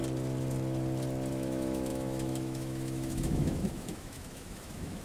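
Steady rain, with a hiss of falling drops and fine pattering ticks, and a low thunder rumble swelling about three and a half seconds in. Under the rain in the first part there is a steady humming drone with overtones that fades out as the thunder comes.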